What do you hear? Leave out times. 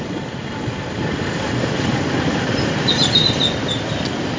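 Motor scooter riding along a street, heard from on board: a steady rumble of engine, tyres and wind buffeting the microphone.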